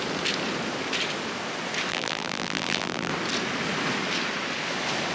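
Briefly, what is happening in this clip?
Steady rush of sea surf washing on a shingle beach.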